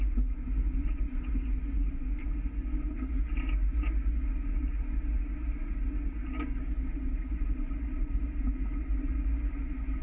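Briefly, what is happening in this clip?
Sailing catamaran under way: a steady rush of wind buffeting the hull-mounted camera and water streaming past the hulls, with a constant low hum and occasional faint ticks.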